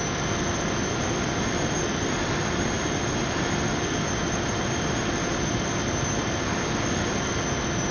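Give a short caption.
Onboard sound of a Raptor FPV model plane's electric motor and propeller running steadily in flight: a high whine over a dense rushing noise.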